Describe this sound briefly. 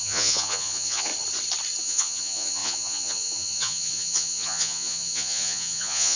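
Close-miked chewing and mouth sounds of someone eating raw vegetables with sambal by hand, a run of short clicks and smacks, over a steady high chirring of crickets.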